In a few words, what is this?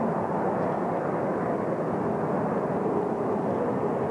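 jet engine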